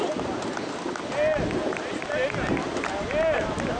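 Distant young voices shouting and calling across the field in short rising-and-falling calls, with a few scattered claps.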